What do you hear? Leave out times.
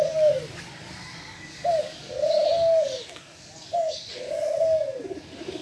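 Teddy pigeon cooing.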